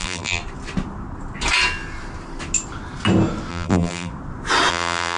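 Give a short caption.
Scattered metal knocks and clunks as a VW flat-four engine is worked onto an engine stand.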